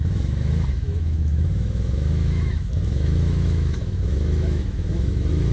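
ATV (quad) engine under load on a steep, rutted mud climb, revving in repeated surges with short dips between them over a deep, steady engine rumble.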